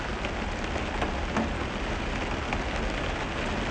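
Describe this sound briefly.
Steady rushing hiss heard inside a car moving on a rain-wet road, with tyres on wet asphalt and rain.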